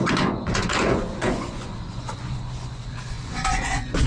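Cab door of a 1952 Chevrolet one-ton truck being opened by its push-button handle: a few sharp metal clicks and clunks from the latch and door in the first second and a half, and more door handling near the end.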